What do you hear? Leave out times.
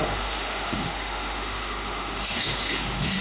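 Light clinks and knocks of metal kitchen utensils, a wire spider strainer and steel pans and bowl, over a steady low background by a saucepan of hot frying oil.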